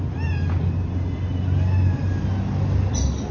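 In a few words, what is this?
animal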